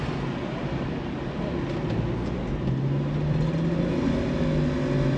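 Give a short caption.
Car driving along a street: steady road and engine noise.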